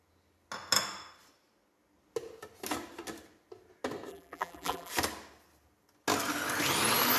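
Plastic lid and feed-tube pusher of an electric food processor being knocked and clicked into place, a series of clatters. About five and a half seconds in, the motor starts and runs loudly with a rising whine as the blade chops soaked dried figs coarsely, then begins to wind down right at the end.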